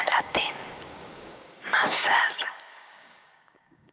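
Whispering voice on a film soundtrack: two short, breathy whispered phrases, one at the start and one about two seconds in, each trailing off in an echo, fading out near the end.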